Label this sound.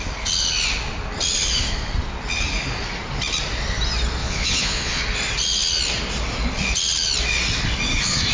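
gull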